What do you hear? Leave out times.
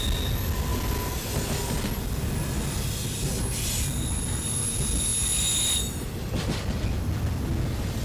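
Double-stack intermodal well cars rolling past close by: a loud, steady rumble of steel wheels on the rails.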